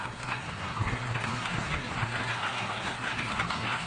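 Audience applauding, a steady patter of many hands clapping, while the speaker waits to go on.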